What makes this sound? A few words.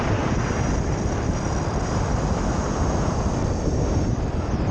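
wind noise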